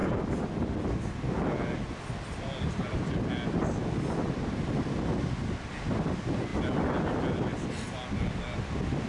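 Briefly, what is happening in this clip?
Wind buffeting the camera microphone, a steady low rumble.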